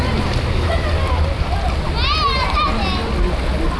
海興海水游泳池, Keelung City - Seawater pool
Traffic Sound, Seawater pool
Keelung City, Taiwan, 2 August, ~16:00